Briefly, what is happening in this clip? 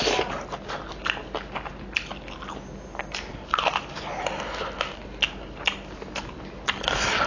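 Close-up mouth noises of a man chewing and biting handfuls of mutton curry and rice eaten by hand, with many irregular wet clicks and smacks.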